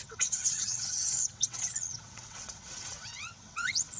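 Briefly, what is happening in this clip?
Baby macaque crying.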